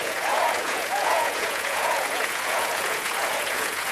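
Studio audience clapping steadily, with scattered cheering voices over the applause.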